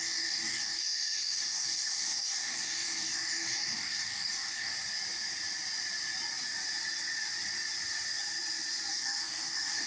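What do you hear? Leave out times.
Large vertical band saw running with a steady high whine as it rips a wooden plank.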